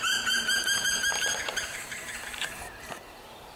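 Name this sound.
woodpecker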